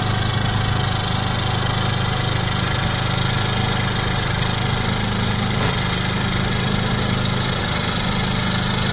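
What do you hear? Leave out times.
The 40 hp Lombardini diesel engine of a Ferrari 95RS compact tractor running steadily, with small shifts in engine speed.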